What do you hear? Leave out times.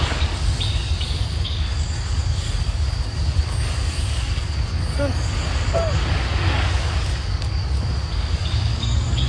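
Forest ambience: insects drone steadily at a high pitch.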